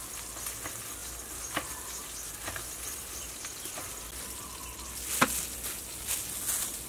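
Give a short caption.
Salmon sizzling in a frying pan on a gas burner, a steady hiss.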